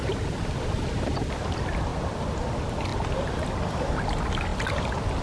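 Water trickling and lapping at a pond's shallow edge, with many small scattered drips and ticks over a steady low rumble.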